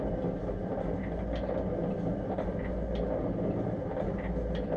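A 1947 MacEntee bore pump running with a steady mechanical drone and a low hum. Sharp clacks come every half second to a second. The bottom bung is out, letting water run to purge air from the pump.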